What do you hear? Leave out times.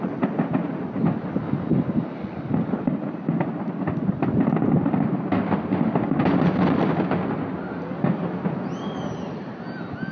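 Fireworks finale: a rapid barrage of distant aerial shell bursts, booms and crackling.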